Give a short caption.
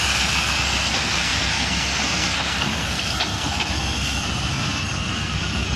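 ZCU-30 diesel-electric locomotive's engine running steadily as the locomotive rolls slowly up close.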